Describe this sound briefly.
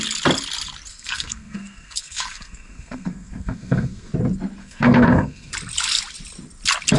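Fishing rod and reel being worked from a wooden boat while retrieving a lure.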